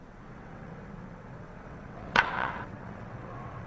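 A single sharp crack of a wooden baseball bat meeting a pitched ball, about two and a half seconds in, over the steady low hum and hiss of an old film soundtrack.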